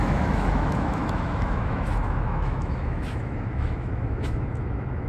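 A car passing on the road, its tyre and engine noise slowly fading away.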